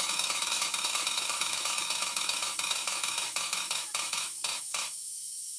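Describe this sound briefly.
Wilesco D6 toy steam engine running with a steady mechanical rattle, together with the belt-driven Forge Shop M61 model.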